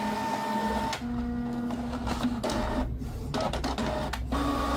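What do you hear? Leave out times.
Canon PIXMA TR4750i inkjet printer printing a two-sided test page.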